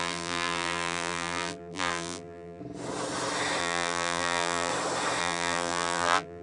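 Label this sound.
airbrush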